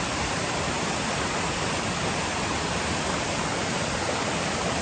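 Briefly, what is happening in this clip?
The 70-metre Sendan Todoroki waterfall.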